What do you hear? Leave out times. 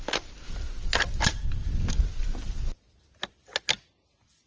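Sharp metallic clicks and clacks as a Cobray Terminator single-shot 12-gauge shotgun is handled.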